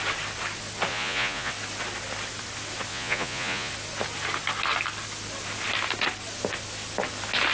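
Irregular light knocks and rustles of papers and small objects being handled at a table, over a steady low hum.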